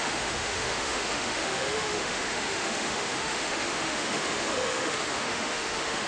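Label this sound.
rain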